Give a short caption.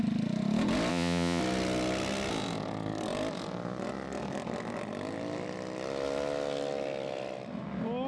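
Small scooter and mini-bike engines revving, the pitch rising and falling again and again.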